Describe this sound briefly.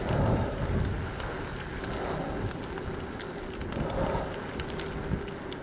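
Wind buffeting the microphone of a camera on a moving mountain bike, a steady rushing rumble that swells in gusts, over the rolling noise of the bike's tyres on asphalt, with scattered faint ticks.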